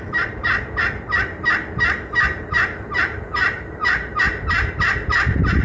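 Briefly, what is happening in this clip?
Curly maple pot turkey call with a green slate surface, stroked with a wood striker: a few single notes.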